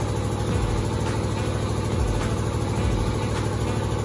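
A heavy engine running steadily at idle, a constant low drone.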